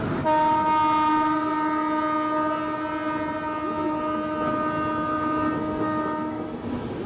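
Air horn of a passing Indian Railways WAP-7 electric locomotive, No. 39028, sounding one long steady blast of about six seconds, over the rushing noise of express coaches going by at speed. The horn starts under half a second in and cuts off near the end, leaving only the coaches' rolling noise.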